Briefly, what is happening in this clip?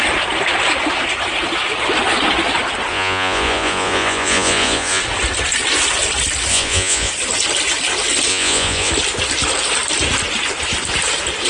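Canal water flowing and spilling over stones, a steady rushing.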